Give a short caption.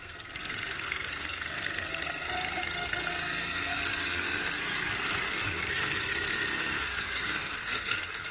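Kart engine heard from on board, its pitch repeatedly rising and falling as it accelerates and eases off through the corners on ice.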